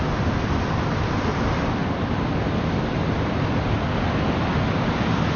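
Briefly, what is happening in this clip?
Large diesel harvest machinery running.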